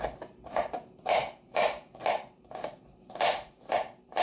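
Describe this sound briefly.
Chef's knife knocking on a plastic cutting board while garlic cloves are crushed and cut.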